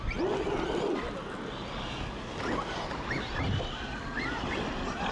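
Electric RC cars running: brushless motors whining in short rising and falling revs, over wind noise on the microphone.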